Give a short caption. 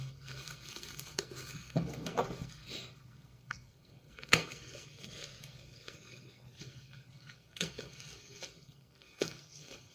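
Bubble wrap crinkling and rustling as it is handled and pulled open, with sharp tearing crackles of adhesive tape being pulled off.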